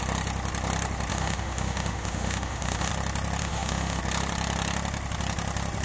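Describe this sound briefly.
John Deere 510 tractor engine running just after a cold start.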